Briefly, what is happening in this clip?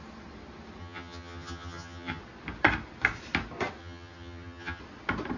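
Kitchen clatter of cookware and utensils.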